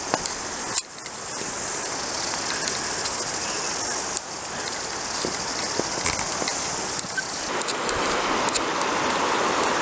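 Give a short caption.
Footsteps and the rustle of vegetation and gear as people walk through bush and grass, with many small scattered clicks and brushes.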